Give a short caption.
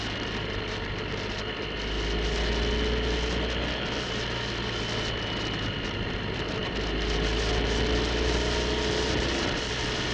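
BMW R 1250 GS Adventure's boxer twin engine running at road speed, the low engine note swelling and easing a few times with the throttle, under steady wind and tyre noise.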